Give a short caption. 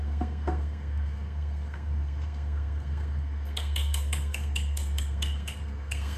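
Light clicks and taps.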